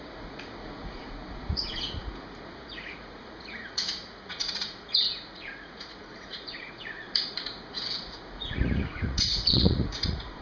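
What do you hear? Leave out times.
Pet budgerigar warbling: a long, chattering run of short chirps and quick warbled notes. Gusts of fan wind rumble on the microphone a few times.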